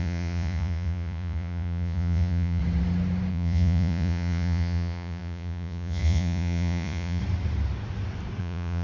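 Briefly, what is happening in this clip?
Car engine rumbling at a distance.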